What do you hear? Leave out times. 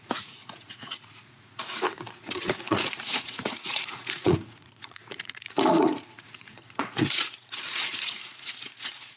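Unboxing: a cardboard box being opened and a plastic bag crinkling and rustling as it is pulled off a small laser engraver.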